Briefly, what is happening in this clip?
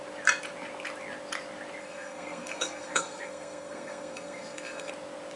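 Metal spoon clinking and scraping against a plate while scooping rice: a run of sharp clicks.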